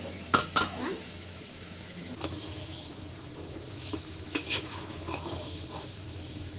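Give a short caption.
Vegetable curry frying in an aluminium pot: a steady sizzle, with sharp scrapes and knocks as a metal spatula stirs it against the pot.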